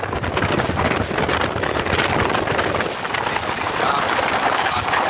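Heavy wind buffeting the phone's microphone while riding a motorcycle at speed, with the rumble of the moving vehicle and road underneath.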